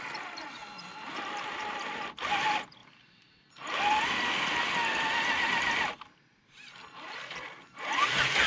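Traxxas TRX4 1/10-scale RC crawler's brushed electric motor and geared drivetrain whining under bursts of throttle, the pitch climbing as the motor speeds up. There are two short pauses, the longer one about two and a half seconds in.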